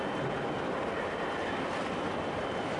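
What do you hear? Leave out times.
Steady rushing outdoor background noise at a harbourside, with a faint thin high tone running through it.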